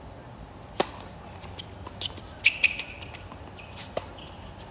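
Singles tennis rally on a hard court: the racket strikes the ball on a serve about a second in, and again on a groundstroke about four seconds in. Just under three seconds in there are two sharp, high-pitched clicks close together.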